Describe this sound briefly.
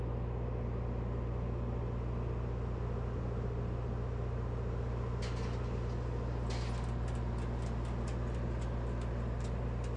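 Truck driving along with a steady engine and road drone.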